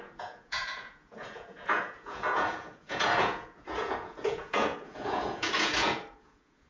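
A car's front fender panel being handled and pushed against the body as it is fitted: a run of irregular scrapes, rubs and knocks.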